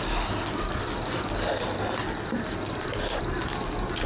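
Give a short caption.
An insect trilling in one steady high tone, over background noise with scattered sharp clicks.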